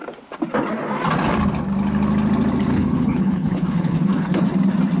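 Sherman tank engine starting: a sharp start about a second in, then the engine catches and settles into a steady, even run.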